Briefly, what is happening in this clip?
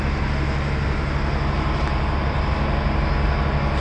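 Passenger boat's engine running with a steady low drone under a constant rush of water and wind.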